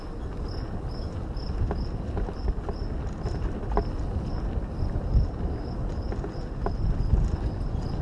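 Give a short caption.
Mountain bike rolling over a dirt singletrack, a steady low rumble with scattered clicks and rattles from the bike.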